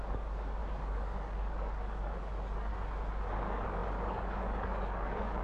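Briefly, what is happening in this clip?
Typhoon wind and heavy rain, a steady rushing noise.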